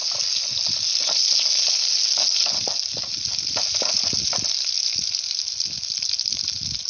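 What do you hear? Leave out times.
Minced garlic, lemongrass and leaves sizzling in hot oil in an aluminium pot, with a metal ladle scraping and clinking against the pot.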